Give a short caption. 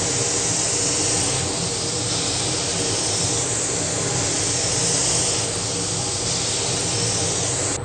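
Gravity-feed spray gun hissing as it sprays Cerakote onto a small engine part.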